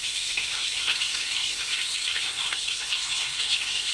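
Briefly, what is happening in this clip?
Frog adobo sizzling in a metal pan: the sauce frying with a steady crackling sizzle.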